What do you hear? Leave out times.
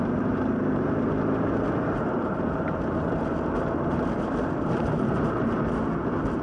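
Triumph TR7 engine pulling steadily in gear, heard from inside the cabin.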